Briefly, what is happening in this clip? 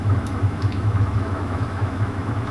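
Scattered, irregular clicks of a computer keyboard over a steady low hum.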